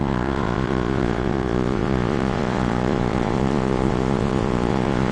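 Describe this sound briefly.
BMW S1000RR's straight-piped inline-four engine running at high revs at sustained highway speed. Its pitch drifts gently up and down, under heavy wind rush.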